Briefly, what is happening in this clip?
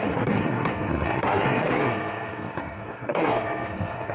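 Fireworks going off.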